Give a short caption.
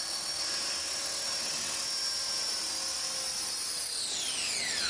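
Small electric RC helicopter's motor and rotor spinning up with a rising whine, running at a steady high pitch.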